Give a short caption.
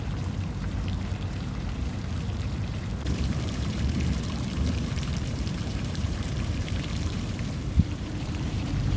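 Outdoor garden ambience: a steady hiss like running or splashing water.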